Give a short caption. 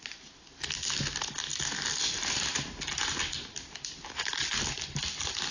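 Trading cards being handled.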